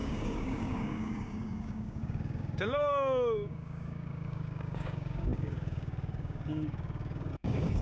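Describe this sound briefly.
Engine hum and road noise from a moving vehicle on a highway, in several short cuts, with wind on the microphone.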